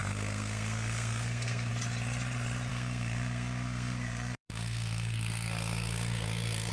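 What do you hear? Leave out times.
Kubota L3608SP tractor's three-cylinder diesel engine running under load while pulling a disc plough through a field.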